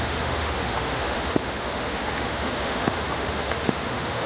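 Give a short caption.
Steady rush of water with scattered small drips and taps.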